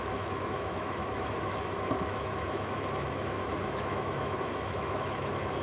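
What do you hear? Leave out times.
Fingers squishing boiled rice into runny dal on a steel plate: faint wet squelching with scattered small clicks over a steady low background hum.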